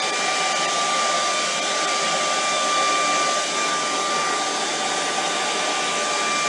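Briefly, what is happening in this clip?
Handheld hair dryer running steadily, a rush of air with a high steady whine, blowing wet poured acrylic paint across a canvas.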